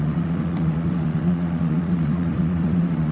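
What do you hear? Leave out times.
A steady low mechanical hum with a faint hiss, like a fan or appliance running in the room.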